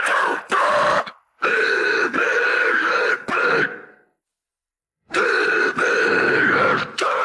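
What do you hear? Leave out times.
Isolated deathcore harsh vocals with no instruments: screamed and growled phrases in three long passages with short breath gaps between them. The first passage is more broken.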